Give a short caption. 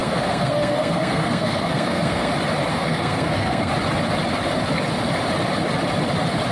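Steady rush of water spilling over a low concrete weir in a drainage channel.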